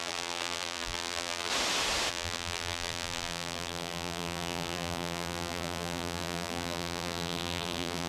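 Wind blowing through the riverside trees and reeds: a steady rustling hiss, with a few low thumps of wind striking the microphone about half a second in and again around two and a half seconds in.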